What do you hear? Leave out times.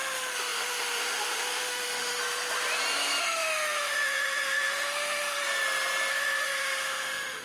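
Handheld electric power tool running with a steady high whine.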